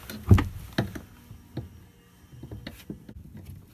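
Screwdriver working at rusted screws in wooden cabin trim: a few sharp knocks and clicks, the loudest about half a second in, then lighter scattered ticks.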